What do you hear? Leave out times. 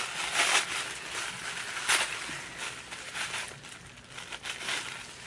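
Tissue paper being unwrapped and crumpled by hand, a dense crinkling with many sharp crackles.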